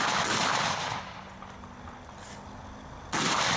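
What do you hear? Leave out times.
Shotgun fired in rapid strings of several shots each, five strings in all.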